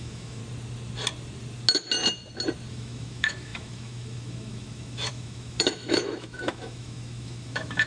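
Steel connecting rods clinking against the metal mandrel and body of a dial bore gauge as they are set on, rocked back and forth and lifted off: sharp metallic clinks with a short ring, in small clusters every second or two, over a steady low hum.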